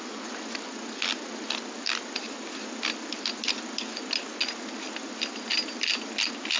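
Scattered sharp clicks and ticks as the base of a UniFi Video G3 camera is twisted and pulled apart by hand. The few loudest clicks come near the end, over a steady low hum.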